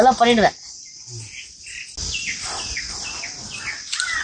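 Steady high-pitched drone of insects, with a run of short falling bird chirps over the second half.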